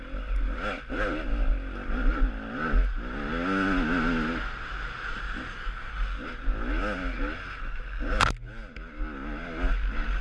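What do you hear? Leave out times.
Husaberg TE 300 two-stroke enduro motorcycle engine revving up and down over and over as it is ridden, heard through a helmet-mounted camera. A few sharp knocks and a short rush of noise late on come through over it.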